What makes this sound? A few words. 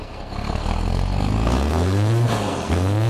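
tractor engine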